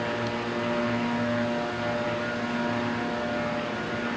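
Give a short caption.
Vehicle engine idling at a fire scene, a steady hum with several held tones that swell a little now and then.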